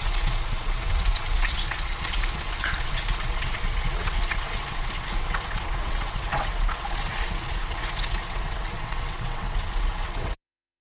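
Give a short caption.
Batter-coated leaves deep-frying as bajji in hot oil: a steady sizzle with frequent sharp crackles and pops.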